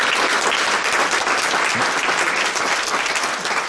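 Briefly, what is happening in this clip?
Audience applauding.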